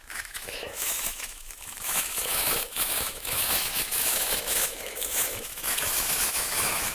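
Plastic film wrap crinkling and rustling in continuous crackles as it is handled and peeled off balls of fufu.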